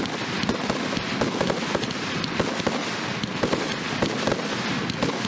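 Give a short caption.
Aerial fireworks shells and crackling stars bursting in a dense, unbroken barrage of bangs and crackles, loud enough to sit near the recorder's limit.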